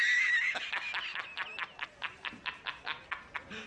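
A man laughing hard: a high drawn-out 'haaa', then a fast run of short 'ha-ha-ha' pulses, about five a second, then another drawn-out 'haaa' starting near the end.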